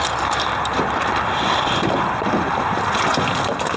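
Footsteps crunching on gravel with scattered clicks, then a sharp click near the end as the pickup's door is opened.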